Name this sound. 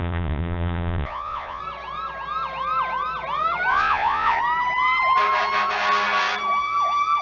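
siren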